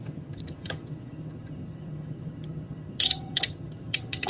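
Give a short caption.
Hand crimping tool closing on an insulated butt connector to join wires.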